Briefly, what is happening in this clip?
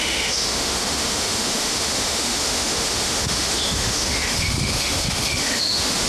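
Common nightingale singing two phrases over a steady background hiss.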